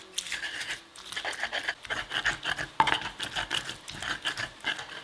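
Stone pestle grinding and crushing fresh chilies, shallots and garlic with salt in a volcanic-stone mortar (Indonesian cobek and ulekan): quick, rhythmic scraping and squashing strokes, several a second, with stone clicking on stone and one sharper knock about three seconds in.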